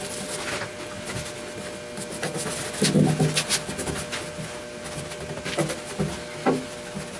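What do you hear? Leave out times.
A paintbrush scrubbing and dabbing thick black coating onto the inside of a sheet-metal box, with irregular scrapes and knocks.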